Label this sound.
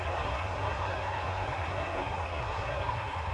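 train horn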